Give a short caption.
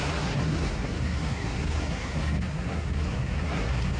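Wind buffeting the microphone outdoors: a steady, uneven low rumble with a hiss over it.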